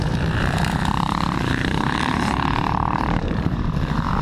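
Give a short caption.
Dirt-bike engines on a motocross track heard through a helmet camera.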